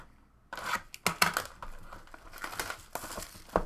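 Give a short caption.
Hobby box and card pack wrappers of 2018-19 Panini Prizm Basketball being opened by hand.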